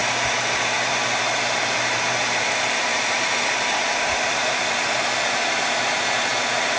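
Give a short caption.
Handheld hair dryer blowing steadily.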